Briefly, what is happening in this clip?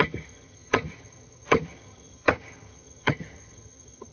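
Batoning.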